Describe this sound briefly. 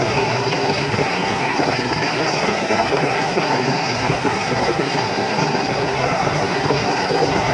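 Water splashing and churning as a big fish thrashes at the surface of a shallow pond.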